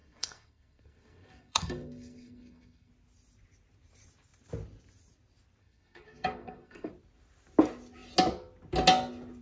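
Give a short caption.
Sharp knocks, clicks and clatter of IKEA Maximera drawer parts being handled as a long rail is picked up and set onto the drawer side. Several knocks ring on briefly.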